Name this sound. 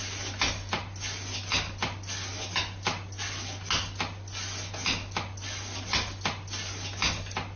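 knife cutting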